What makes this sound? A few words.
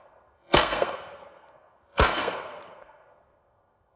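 pistol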